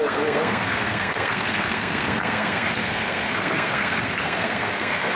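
Steady rush of flowing spring water, with small splashes as a man bathing scoops and pours water over himself. A voice speaks briefly near the start.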